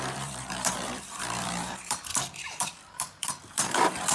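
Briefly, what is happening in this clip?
Two Beyblade Burst Turbo spinning tops whirring on the plastic stadium floor.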